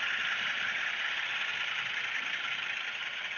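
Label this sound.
model train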